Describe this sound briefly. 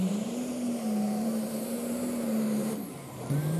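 Diesel pulling tractor under full load dragging a weight-transfer sled, its engine pitch climbing and sagging several times as the revs rise and fall. A high whistle sweeps up and down above the engine.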